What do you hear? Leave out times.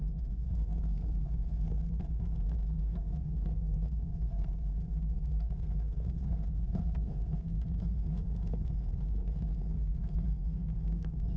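Bicycle riding up a rough gravel track, heard through a bike-mounted camera: a steady low rumble from the tyres and the mount's vibration, with scattered small rattles and crunches of stones.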